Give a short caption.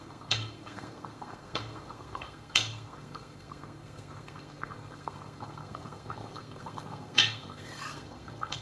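Metal ladle stirring chicken curry in an iron kadai: irregular sharp clinks and scrapes of the ladle against the pan.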